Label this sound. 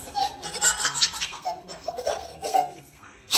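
baby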